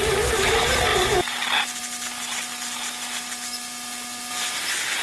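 Electric motor and gear whine of an Axial SCX10 RC crawler, wavering in pitch with the throttle, cutting off suddenly about a second in. Then near silence with a faint steady hum, and near the end a rising hiss of the crawler's tyres churning through snow.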